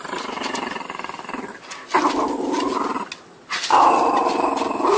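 Small dog growling in a playful tug-of-war over a rubber ring toy: three long growls, the last one the loudest.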